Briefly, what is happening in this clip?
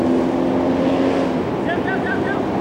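Street traffic noise picked up by a camcorder microphone.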